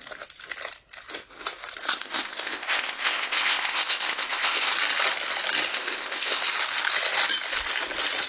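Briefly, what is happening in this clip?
Plastic bag crinkling and rustling as it is handled.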